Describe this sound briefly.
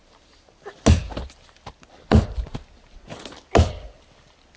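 Fiskars axe chopping into a thin standing tree trunk.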